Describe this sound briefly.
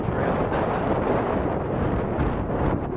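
Steady low rumble of a Falcon 9's first stage, its nine Merlin 1D engines still burning, heard from miles away and mixed with wind buffeting the microphone.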